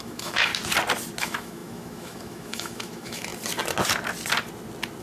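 Glossy catalog pages rustling and crinkling as they are handled and turned by hand: a few short papery rustles, the loudest just under half a second in and again about three and a half seconds in.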